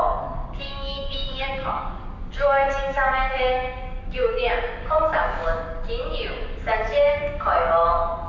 Zhunan Station, 苗栗縣竹南鎮竹南里 - walk to the platform
Train arrives and leaves, Station information broadcast, At the station platform
Miaoli County, Taiwan, 18 January 2017